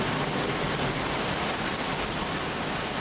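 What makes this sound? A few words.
thunderstorm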